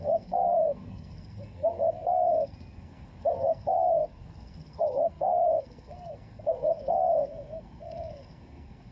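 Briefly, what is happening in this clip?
Spotted dove (tekukur) cooing over and over, its calls coming in groups of two or three deep notes with a softer trailing note. This is the kind of call used as a lure for wild doves.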